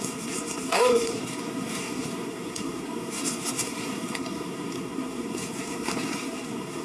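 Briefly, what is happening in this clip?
A knife trimming fat from a raw pork roast over a plastic meat tray in a stainless-steel sink. Faint handling ticks are heard.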